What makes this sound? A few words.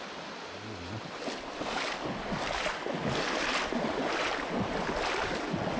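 wading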